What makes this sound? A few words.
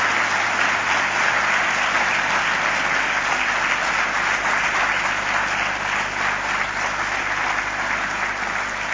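audience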